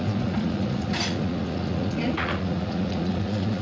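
Eggs frying in shallow oil in a nonstick pan, the oil sizzling steadily, with two brief louder crackles about one and two and a half seconds in.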